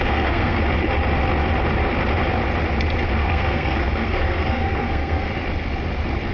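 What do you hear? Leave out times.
Wind buffeting the microphone of a camera on a moving bicycle: a steady low rumble, with the hiss of tyres rolling on a tarmac lane.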